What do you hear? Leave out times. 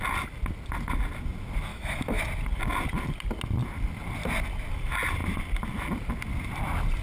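Kayak paddling: paddle blades dipping and splashing in the water, with an occasional sharp knock.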